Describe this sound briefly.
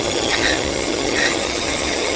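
Bandsaw running and cutting through a block of wood: a steady whirring hiss with a thin high whine. A few soft low thuds sound here and there.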